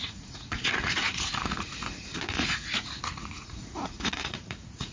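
Pages of an album photo book being turned by hand: a few short rustles and flaps of thick printed paper.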